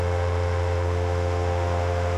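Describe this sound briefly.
Paramotor engine and propeller running steadily at constant power.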